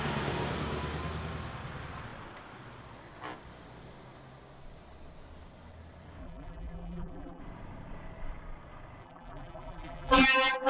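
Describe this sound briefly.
Lorries driving past with their horns sounding.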